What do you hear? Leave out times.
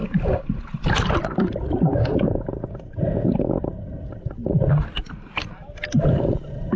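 Water splashing and gurgling around a diver's camera at and just below the surface, coming in irregular surges with many sharp clicks.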